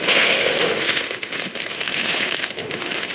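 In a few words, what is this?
cellophane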